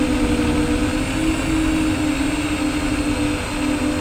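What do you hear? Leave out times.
Modded MJX Bugs 3 quadcopter in flight: its brushless motors and Gemfan 6045 three-blade props make a steady buzzing hum.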